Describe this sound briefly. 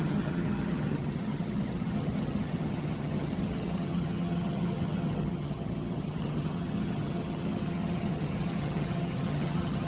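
Bus engine drone and road rumble heard from inside the front of a moving coach at highway speed.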